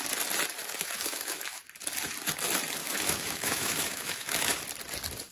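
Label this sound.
plastic bag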